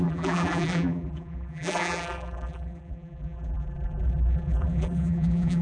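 Sheet-metal access panel of a gas package unit being worked loose and pulled off, metal scraping and clattering in two bursts in the first two seconds. A low steady hum builds up in the second half.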